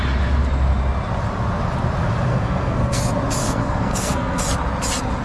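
Aerosol spray paint can hissing in five short bursts about half a second apart in the second half, as paint is sprayed through a stencil, over a steady low rumble.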